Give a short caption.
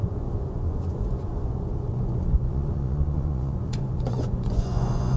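Mercedes-Benz W204 C-Class V6 petrol engine heard from inside the cabin while driving, over steady tyre and road noise.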